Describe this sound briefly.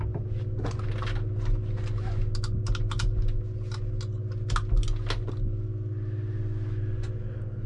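Clicks and clunks of harness buckles and cockpit switches in an Airbus H125 cabin during pre-start checks, over a steady hum.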